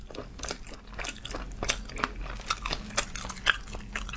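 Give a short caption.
Close-miked eating: biting and chewing pieces of spicy braised shellfish, with many small sharp crunches and clicks of the mouth close together, over a faint steady low hum.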